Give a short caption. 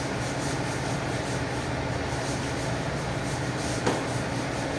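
Steady hum and hiss of machinery in a butcher's cutting room, with a few soft knocks as a butcher knife works through a pork carcass.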